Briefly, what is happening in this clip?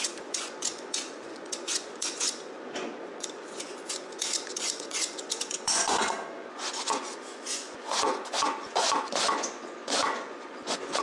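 A metal vegetable peeler scraping rapidly over raw potatoes, a long run of quick, rasping strokes.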